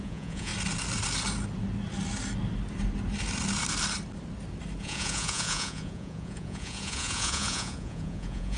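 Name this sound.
soap scraping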